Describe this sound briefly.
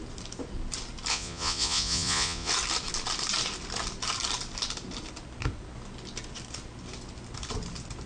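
Wrappers of Bowman Chrome trading-card packs crinkling and rustling as a stack of packs is handled, in several bouts with quieter gaps between. A steady low hum runs underneath.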